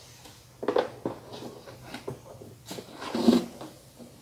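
Handling of a plastic three-bulb heater-lamp housing as it is lifted and turned over on a tiled floor: a few scattered knocks, clicks and scrapes. A short, low, pitched sound, louder than the rest, comes about three and a half seconds in.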